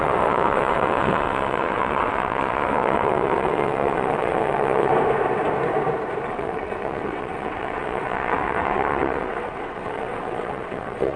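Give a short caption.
Electric Club Car golf cart pulling a 1500 lb trailer.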